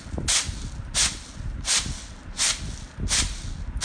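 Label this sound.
winnowing grain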